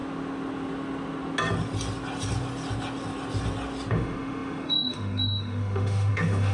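A wooden spatula knocks and scrapes in a nonstick kadai of melted ghee, the sharpest knock about one and a half seconds in. An induction cooktop then beeps twice as its power is turned down from 1000 to 700 watts, and a deeper steady hum joins the cooktop's constant hum.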